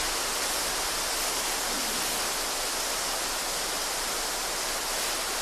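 A steady, even hiss with no distinct events in it.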